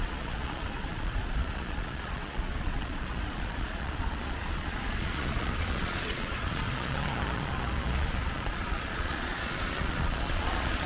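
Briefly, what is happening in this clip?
Rainy city street: a steady wash of traffic and rain noise.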